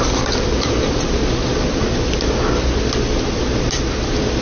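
Thin plastic window sheet handled and picked at by fingernails to find the edge of its protective film: scattered small sharp ticks and crinkles, the loudest about four seconds in.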